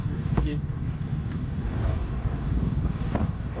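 Low, steady rumble of a vehicle engine idling close by, with one sharp click about half a second in.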